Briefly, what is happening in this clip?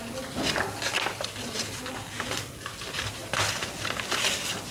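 Sheets of colour paper rustling and crinkling as they are folded around small cardboard boxes, with scattered sharp crackles.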